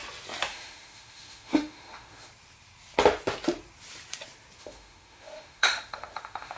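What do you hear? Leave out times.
Scattered metallic clinks and knocks of tools and engine parts being handled on a Subaru engine block during piston installation, some with a short ringing tail.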